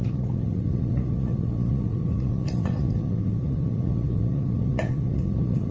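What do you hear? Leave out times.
A dimple pick working the pins inside a Mul-T-Lock Interactive+ pin-in-pin dimple cylinder with serrated drivers.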